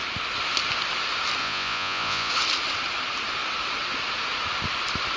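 Steady rushing of a mountain river below a forest trail, with a few faint crunching footsteps on leaf litter and stones about a second in and again near the middle.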